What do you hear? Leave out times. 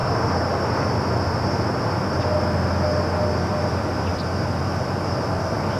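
Insects calling in a steady, unbroken high-pitched drone, over a low steady hum.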